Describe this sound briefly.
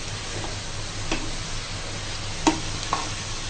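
Food sizzling in a frying pan while a spoon stirs it, knocking and scraping against the pan at irregular moments, over a steady low hum.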